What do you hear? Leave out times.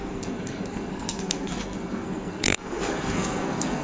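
Eggs being cracked into a glass bowl: light shell clicks and taps.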